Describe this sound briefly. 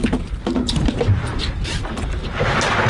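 Handling noise on a boat deck: scattered knocks and taps as a fish is laid and pressed on a measuring board on a fibreglass cooler lid, over a steady low rumble.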